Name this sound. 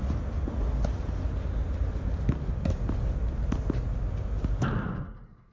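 wind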